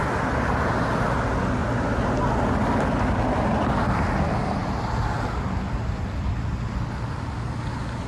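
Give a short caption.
Road traffic passing below.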